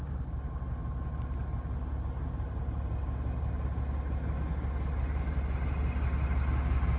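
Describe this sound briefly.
Heritage diesel train's engine running as a steady low rumble.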